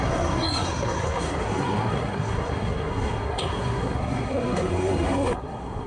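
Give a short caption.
Honda motorcycle engine running while riding, heard over wind on the microphone.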